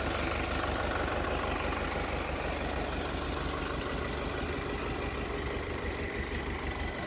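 Farmtrac 6055 tractor's diesel engine idling steadily, close by.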